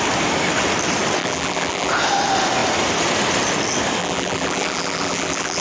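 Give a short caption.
Sea surf washing over shore rocks, a steady rushing wash.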